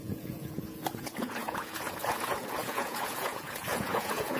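Water splashing and sloshing in a basin as a hand scrubs a muddy toy vehicle under the surface. The splashing grows louder about a second in.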